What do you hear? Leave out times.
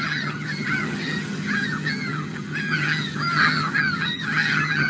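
A large flock of geese honking continuously, many overlapping calls at once.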